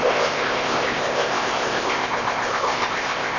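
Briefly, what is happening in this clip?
Freight train of flatcars loaded with boxy containers rolling past, the steady loud noise of steel wheels running on the rails.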